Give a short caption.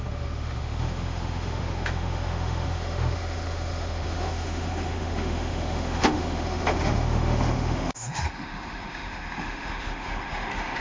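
JCB 3DX backhoe loader's diesel engine running steadily at idle.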